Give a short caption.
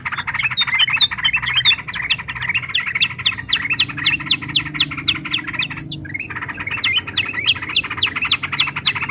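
A dense chorus of bulbuls chattering.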